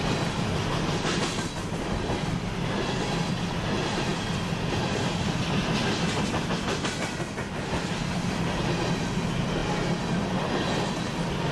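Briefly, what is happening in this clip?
Freight train of open-top hopper cars rolling past close by: a steady rumble of wheels on rail, with irregular clacks as the wheels cross the rail joints.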